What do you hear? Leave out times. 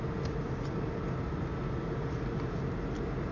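Steady engine and airflow noise inside the cabin of an Airbus A320 in flight, a constant drone with a held mid-pitched tone over a low hum.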